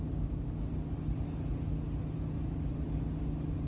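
A car driving at a steady speed, heard from inside the cabin: an even rumble of engine and tyre noise with a constant low hum.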